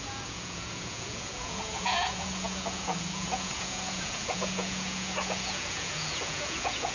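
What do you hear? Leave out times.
Chickens clucking now and then over a low, intermittent background hum, with light clicks and rustles from handling close by.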